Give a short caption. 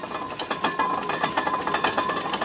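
Steam ploughing engine winding in its wire rope: the drum and gearing clatter rapidly with a steady whine as the balance plough is hauled toward the engine.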